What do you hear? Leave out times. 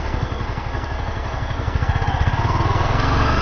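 Motorcycle engine running under way, its pitch rising and falling in several sweeps as the throttle opens and closes, with road and wind noise.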